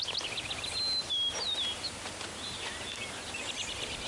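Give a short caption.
Several wild birds singing in the open, with fast trills of repeated high notes and short chirps over a faint steady background.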